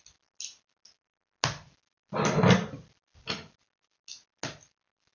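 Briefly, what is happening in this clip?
Plastic K'nex rods and connectors clicking and knocking as they are handled and snapped together, a dozen or so separate clicks.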